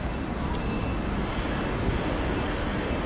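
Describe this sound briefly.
Wind rushing over the microphone and tyre rumble from a Gotway MCM4 electric unicycle riding along the road, steady throughout, with a faint high whine.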